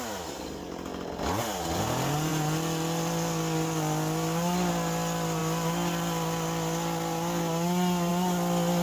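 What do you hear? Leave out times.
Echo CS-2511T top-handle carving chainsaw, a small two-stroke, running at high revs as it cuts into a wet cedar block.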